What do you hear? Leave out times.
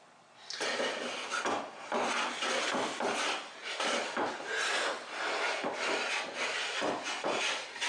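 Wood River No. 7 jointer plane taking repeated strokes along the edge of a board, its iron cutting shavings from the wood.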